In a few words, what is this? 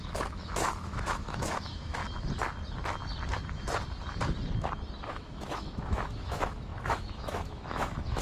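footsteps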